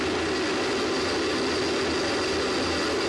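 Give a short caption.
Space Shuttle solid rocket booster firing during ascent, picked up by a microphone on the booster itself.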